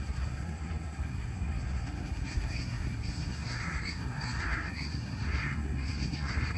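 A crow cawing four times in the second half, while a smaller bird keeps up quick, repeated short chirps from about one and a half seconds in. A steady low rumble runs underneath.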